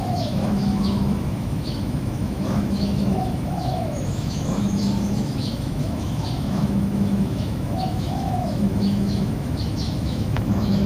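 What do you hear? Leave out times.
Outdoor wildlife ambience.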